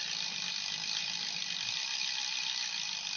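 Bicycle freewheel hub ticking rapidly and steadily as the rear wheel spins freely.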